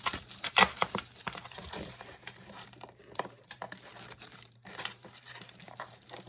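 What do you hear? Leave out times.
Hands rummaging through a box of tangled jewelry: irregular crinkling and rustling mixed with sharp clicks of pieces knocking together.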